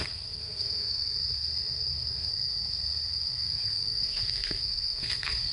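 A steady, high-pitched insect drone, a little louder from about half a second in, with a few soft footsteps on the trail near the start and toward the end.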